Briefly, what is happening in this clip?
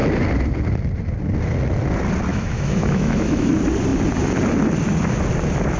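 Freefall wind buffeting a camera microphone: a loud, continuous rush.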